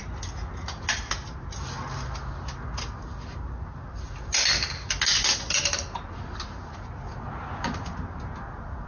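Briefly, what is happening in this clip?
White PVC pipe fittings being handled and fitted together by hand.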